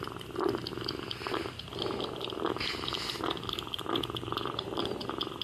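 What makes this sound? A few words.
cat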